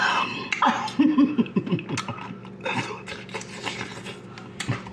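A metal spoon clicking and scraping in a bowl of cheese dip, with chewing, breathing and mouth noises from eating, over a steady low hum.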